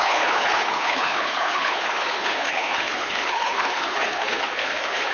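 Church congregation applauding steadily, with faint voices calling out.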